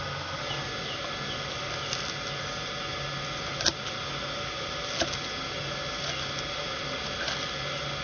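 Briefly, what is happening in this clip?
Knife chopping green onions on a wooden chopping board.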